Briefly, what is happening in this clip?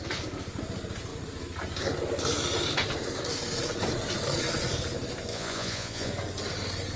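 Hand milking: rhythmic squirts of milk from a cow's teats hissing into the froth of a partly filled aluminium pail.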